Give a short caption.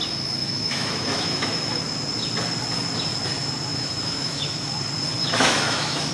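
Insects droning steadily at one high pitch, with faint scattered ticks.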